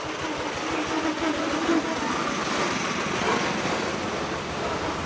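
Street traffic: the engines of small motor vehicles running as they move along the road.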